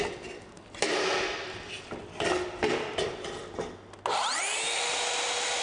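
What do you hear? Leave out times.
Irregular knocks and scrapes of handling.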